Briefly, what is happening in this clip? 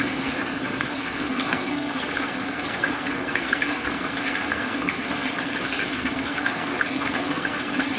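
Steady trickling and splashing of water circulating in a large fish tank, unbroken throughout.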